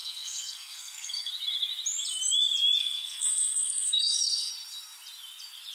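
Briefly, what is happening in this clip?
Several songbirds singing.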